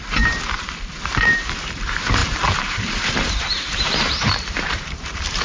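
Steel T-post being levered out of the ground with an upside-down T-post driver: two sharp metallic clinks with a brief ring, about half a second and one and a half seconds in, then softer knocks and rustling in the grass.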